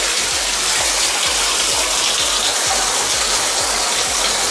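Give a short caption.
Timed push-button shower running, its spray hissing steadily down against the tiles.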